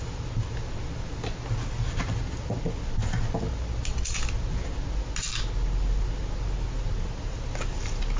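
A handful of sharp little clicks and taps, irregularly spaced, from small metal screws and parts of a conventional fishing reel being picked up and handled during reassembly.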